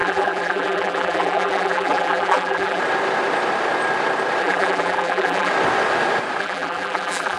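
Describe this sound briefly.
A 1985 White front-loader garbage truck's diesel engine runs steadily under load with a constant high whine while its hydraulic forks lift and empty a dumpster, with a few sharp metallic clanks.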